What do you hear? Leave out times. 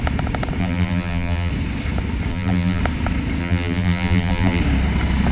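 Cruiser motorcycle's engine running steadily at road speed, heard close up from the rider's position.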